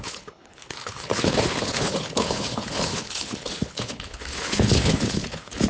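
Plastic-wrapped sweets and chocolate bars poured and dropped into a cardboard box: wrappers crinkling and rustling, with a few soft thuds as the handfuls land on the cardboard.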